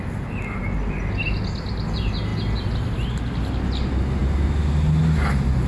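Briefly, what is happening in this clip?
Outdoor ambience of birds chirping.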